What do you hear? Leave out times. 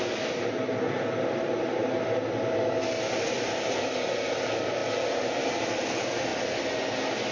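Drum floor sander running steadily as it sands a wooden floor: a loud, even motor and grit noise with a constant hum in it, the hiss dipping briefly a few times.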